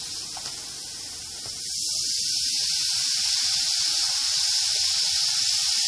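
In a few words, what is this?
fizzing reaction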